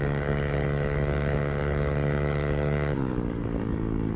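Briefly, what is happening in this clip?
Honda Beat automatic scooter's stock single-cylinder engine breathing through a DOS aftermarket racing exhaust.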